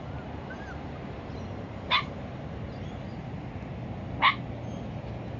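Cavoodle puppies yipping: two short, sharp yips about two seconds apart, over a steady low background hum.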